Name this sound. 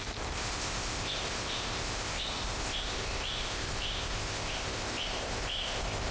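bird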